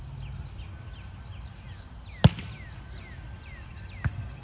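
A volleyball is struck hard once about halfway through, the serve, and a second, lighter hit near the end is the return of the serve. Short high squeaks come and go throughout.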